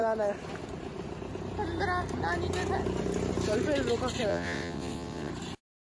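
Steady low rumble of wind and street noise picked up while riding a bicycle, with brief voices over it; the sound cuts off abruptly near the end.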